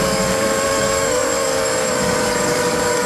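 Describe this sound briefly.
Brushless motors of an Emax FPV quadcopter whining as heard through its onboard camera.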